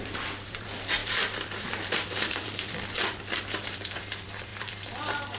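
Small plastic packets crinkling as they are handled and opened by hand, a run of irregular rustles and crackles.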